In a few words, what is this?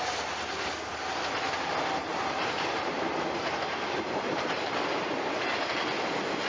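freight train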